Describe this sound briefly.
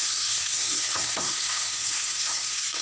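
Julienned carrots and green bell pepper sizzling in hot oil in a non-stick wok.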